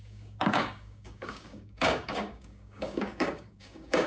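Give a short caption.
Scattered clicks and knocks of metal tools and brake parts being handled during rear brake pad work on a motorcycle, over a faint steady hum.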